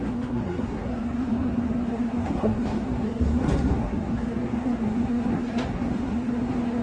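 Steady mechanical hum, like a ventilation fan or electric motor, with a few faint clicks or taps about two and a half, three and a half and five and a half seconds in.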